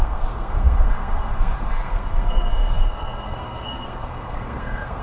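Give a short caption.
Outdoor ambience.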